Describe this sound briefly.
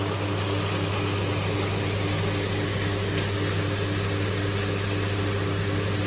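Steady hum and water-flow hiss from the reef aquarium's pumps, unchanging throughout.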